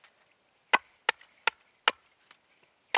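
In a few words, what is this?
hatchet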